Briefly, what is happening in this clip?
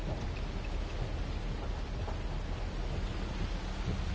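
Heavy rain beating steadily on a car's roof and windows, heard from inside the cabin, over a constant low rumble.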